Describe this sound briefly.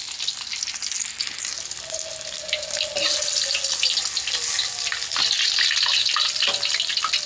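Red arowana steaks deep-frying in hot oil in a metal wok: a steady sizzle, broken by scattered clicks and scrapes of a metal spatula turning the pieces.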